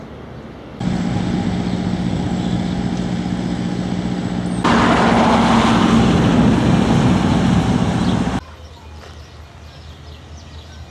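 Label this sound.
diesel locomotive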